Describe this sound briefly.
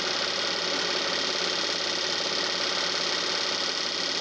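Film projector mechanism running steadily, a machine whir that does not change with the action on screen, heard during the transfer of an old 8 mm home movie.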